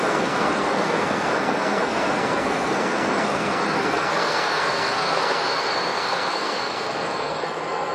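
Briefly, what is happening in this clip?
Airliner engines running with a steady, loud roar.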